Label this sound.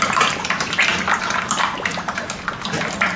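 pouring oil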